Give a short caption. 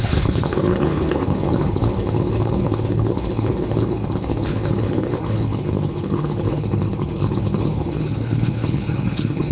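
Turbocharged three-rotor rotary engine in a Mazda RX-7 running just after start-up, with a rapid crackle through its steady note.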